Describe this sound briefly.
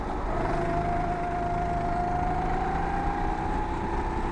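Go-kart engine heard from on board while driving a lap, its revs climbing slowly and dropping back several times as the kart speeds up and slows.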